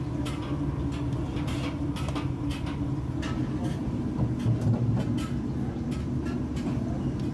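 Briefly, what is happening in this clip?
Perforated steel skimmer scooping boiled cabbage out of a large wok of hot water and knocking against the wok and a stainless steel tray: irregular metal clinks and scrapes with wet splashing, over a steady low kitchen rumble.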